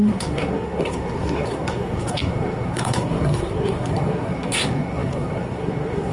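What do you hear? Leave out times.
Close-up eating sounds: chewing and mouth noises with scattered light clicks and taps, as a fork works in a glass dish.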